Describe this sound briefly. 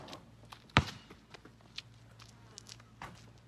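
Basketball bouncing on a concrete backyard court.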